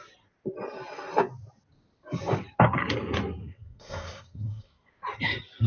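Hands squeezing and scraping a damp, sand-textured bath bomb mixture of baking soda and citric acid around a stainless steel mixing bowl, in four or so short, irregular bursts.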